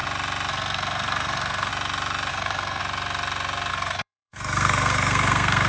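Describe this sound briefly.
Weima BSR 1100 BE tiller's 12 hp single-cylinder diesel engine running steadily under load as the tiller works the soil.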